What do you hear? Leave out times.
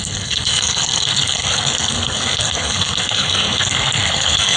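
Flour-and-spice-coated potato peels sizzling and crackling in hot oil in a kadai as more strips are dropped in one at a time. It is a steady frying hiss studded with small pops.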